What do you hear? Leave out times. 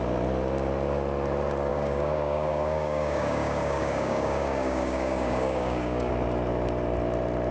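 The 134cc two-stroke engine of a tracked ski-propulsion unit runs continuously while pushing a rider through deep snow. Its pitch dips and comes back up several times as the throttle is eased and reopened.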